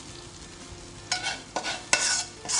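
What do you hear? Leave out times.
Potatoes sizzling in a stainless steel frying pan as they are stirred.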